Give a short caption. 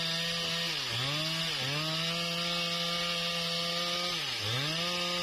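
Husqvarna 395XP two-stroke chainsaw sawing into a sengon trunk.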